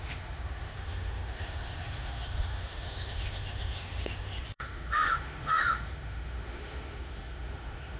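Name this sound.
crow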